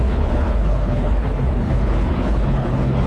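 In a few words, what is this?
log flume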